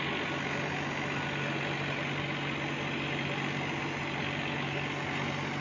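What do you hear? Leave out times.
Kartar 50 hp tractor's diesel engine running steadily under load as it drives an 8-foot rotavator through the soil.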